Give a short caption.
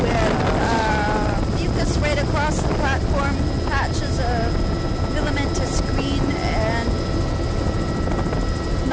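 Helicopter cabin noise: a steady drone of rotor and engine with no change in level, with a few faint steady high whines over it and voices here and there.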